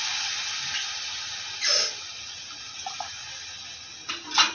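Potato masala sizzling with a steady hiss in an aluminium pressure-cooker pan, gram-flour slurry just poured in; the hiss slowly dies down. A short noise about two seconds in and a few light clicks near the end.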